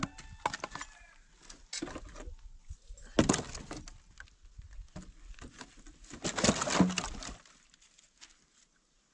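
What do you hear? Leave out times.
Firewood logs being pulled from a woodpile by hand, knocking and clattering against each other in a series of separate wooden knocks.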